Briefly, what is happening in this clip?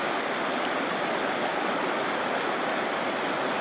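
Steady rush of a shallow river running over a riffle.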